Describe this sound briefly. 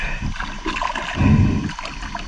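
Water sloshing and splashing as a large zúngaro catfish is hauled up out of the river against the side of a wooden boat.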